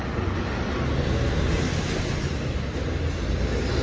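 Busy city street traffic: a heavy delivery lorry and a double-decker bus running close by, a steady low engine rumble under road noise. A hiss swells briefly about two seconds in.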